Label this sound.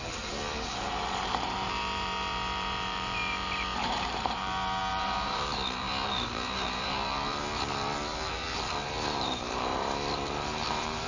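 mini saw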